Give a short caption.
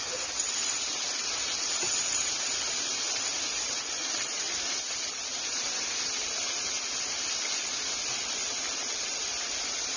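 Skewered paddy snails and ground spice paste sizzling steadily in hot oil in a wok.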